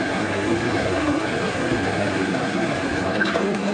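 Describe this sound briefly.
Bench pillar drill's motor running with a steady hum while a Famag Bormax Forstner bit bores into maple, a continuous cutting rasp over the hum.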